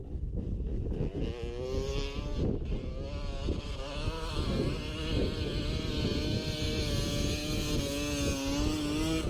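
Motorcycle engine running under load. Its pitch rises about a second in, holds with small wavers, then drops near the end, over a constant low rumble.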